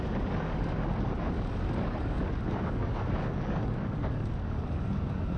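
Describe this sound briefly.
Steady, loud rush of wind buffeting the microphone of a motorcycle riding at speed, with the motorcycle's engine running underneath.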